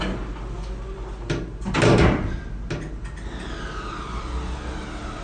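Otis Gen2 lift's glass sliding doors closing, meeting with a loud thud about two seconds in after a lighter click, with another click a second later. A faint whine then sets in, slowly falling in pitch.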